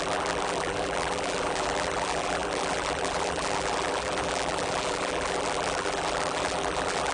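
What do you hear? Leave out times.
Steady loud FM receiver static from an Icom ID-5100 tuned to the AO-27 satellite downlink, with no voices coming through.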